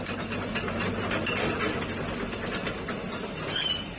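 Caterpillar 312D excavator's diesel engine running steadily, with repeated metal clanks and clicks from the machine as it moves, and a brief high squeak near the end.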